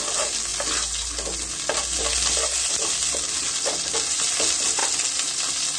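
Mustard seeds sizzling in hot oil in a frying pan, stirred with a wooden spatula. A steady hiss runs under many short clicks and scrapes.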